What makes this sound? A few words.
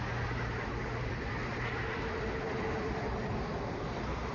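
ambient noise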